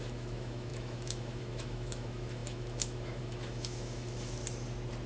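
Light, sharp metal clicks, about six over a few seconds, as a screw extractor and the broken bolt stub on it are handled and turned by hand, over a steady low hum.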